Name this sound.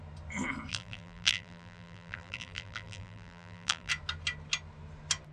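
power tool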